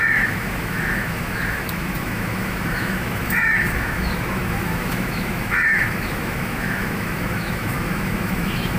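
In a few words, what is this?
bird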